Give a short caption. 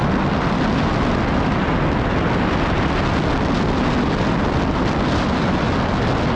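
Steady wind roar buffeting the microphone of a moving motorcycle, with the Kawasaki KLR650's single-cylinder engine and tyre noise blended underneath.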